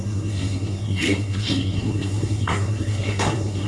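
A few sharp clicks and knocks, four in all, over a steady low hum, with faint bird chirps in the background.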